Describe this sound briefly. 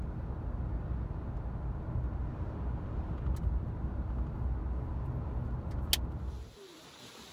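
Steady low rumble of a car driving at highway speed, heard inside the cabin: tyre and engine noise with a few faint clicks.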